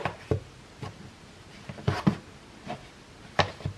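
A cardboard watch-band box handled and turned over on a wooden tabletop: a brief rustle, then a scattering of light taps and knocks as it is gripped and set against the table.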